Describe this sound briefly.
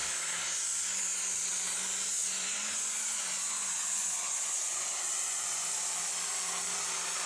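Modified pulling tractor's engine running flat out under full load as it drags a weight-transfer sled down the track: a loud, steady, unbroken sound with a strong high hiss.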